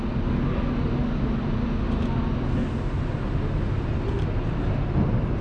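Steady city street ambience: a constant wash of traffic noise, with a low hum that drops away about halfway through.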